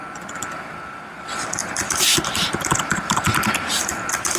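Typing on a computer keyboard: a quick, irregular run of key clicks that starts about one and a half seconds in, after a quiet opening.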